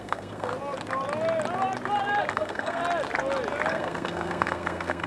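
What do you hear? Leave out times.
Indistinct voices with scattered sharp clicks throughout.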